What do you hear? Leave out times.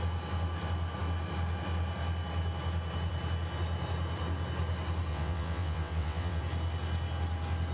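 Diesel-electric freight locomotive running, a steady low drone with a high whine over it.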